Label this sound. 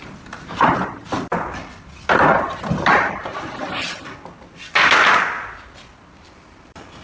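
wooden boards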